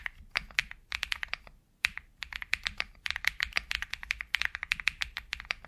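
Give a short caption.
Fast, continuous typing on a Weikav Lucky65 v2 mechanical keyboard with MMD Holy Panda V2 tactile switches, force-break-modded, under SA-profile keycaps.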